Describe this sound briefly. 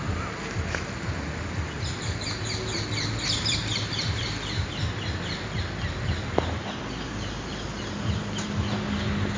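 Birds chirping in quick runs of short high notes.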